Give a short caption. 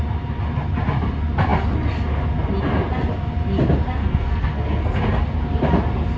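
Yokohama Municipal Subway 3000A-series train running, heard from inside the cab.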